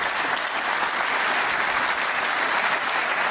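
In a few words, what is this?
audience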